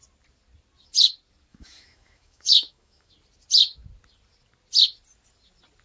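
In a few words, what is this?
robin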